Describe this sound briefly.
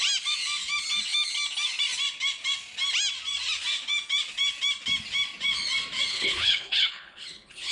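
A flock of caged sun conures, red factor birds among them, screeching.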